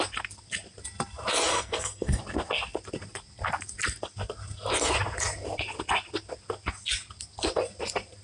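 Close-up eating sounds: fingers squishing and mixing rice with curry on a plate, with many short wet clicks and smacks, then mouth chewing near the end. Two longer, louder wet stretches stand out, about a second in and about four and a half seconds in.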